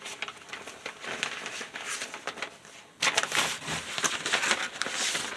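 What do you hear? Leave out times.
Rustling and crinkling handling noise with scattered clicks and taps, coming and going in irregular bursts.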